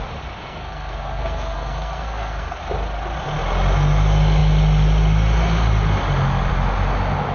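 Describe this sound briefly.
A motor vehicle's engine running at low revs.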